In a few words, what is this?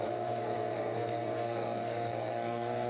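paratrike engine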